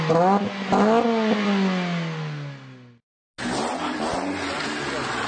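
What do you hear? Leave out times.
VW Golf Mk3 engine and twin-tip exhaust, stationary, revved with three quick throttle blips.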